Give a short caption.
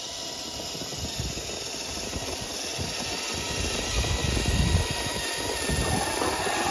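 Tamiya Clodbuster RC truck driving under power: its twin electric motors and gearboxes whine steadily over a loud hiss.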